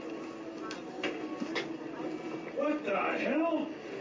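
A glass salt shaker giving a few sharp clicks as it is handled and tossed. Near the end comes a short stretch of a person's voice without clear words, the loudest sound, over a steady low hum.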